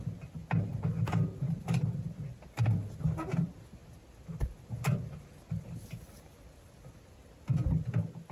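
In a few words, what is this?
fabric rustling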